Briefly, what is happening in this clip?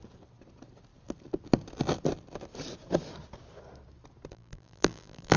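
BedRug carpet-faced, foam-backed bed liner being worked by hand over the box link bolts on a truck bed sidewall: irregular short bouts of rubbing, scraping and tearing of the liner material, with brief pauses between.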